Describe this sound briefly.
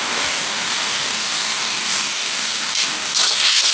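Food stir-frying in a hot wok, with metal ladle clicks and scrapes against the pan. It starts as a soft sizzle with light clicks.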